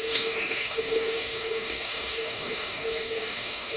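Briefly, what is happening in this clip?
Potato pancakes frying in shallow oil in a skillet: a steady sizzling hiss with scattered small pops.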